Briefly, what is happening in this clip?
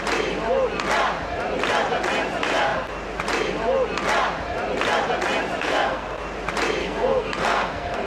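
Large crowd chanting and shouting in unison.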